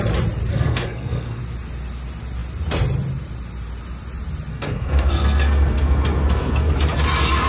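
Bulldozer's diesel engine running, with a few sharp metallic knocks or clanks. About four and a half seconds in, the engine becomes louder and deeper.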